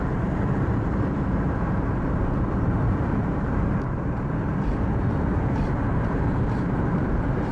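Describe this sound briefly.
Steady road and engine noise of a moving car, heard from inside the cabin.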